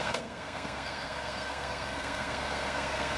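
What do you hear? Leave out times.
Diesel engine of a KAMAZ 43118 crane truck running steadily at idle.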